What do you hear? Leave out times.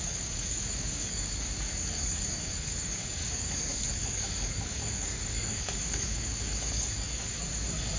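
Steady high-pitched chorus of crickets over a low steady rumble.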